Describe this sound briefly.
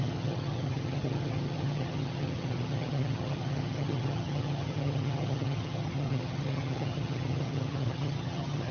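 Small plane's engine and propeller droning steadily, heard from inside the cabin behind the cockpit, with a strong even low hum.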